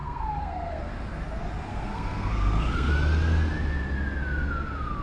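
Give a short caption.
Ambulance siren in a slow wail.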